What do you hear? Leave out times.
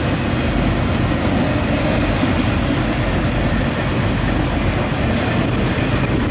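Intermodal freight train going by.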